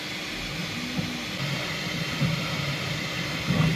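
Bambu Lab X1-Carbon 3D printer running a print: a steady fan whoosh with uneven low whirring surges from the stepper motors as the toolhead moves. The sound cuts off suddenly just before the end.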